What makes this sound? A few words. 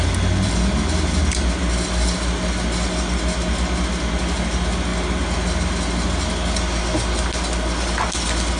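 mechanical hum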